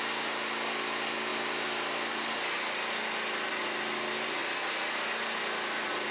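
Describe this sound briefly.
Predator 8750 inverter generator's gasoline engine running steadily just after its first start, with the choke pulled out and the economy mode switched off. Its pitch wavers a little now and then before settling again.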